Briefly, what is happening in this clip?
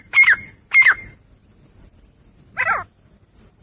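Grey francolin calling.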